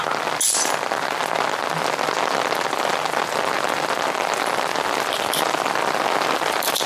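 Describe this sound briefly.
Steady rain, with a scattering of short knocks and clinks from a knife and a small metal spoon on a wooden cutting board as a pear is halved and cored.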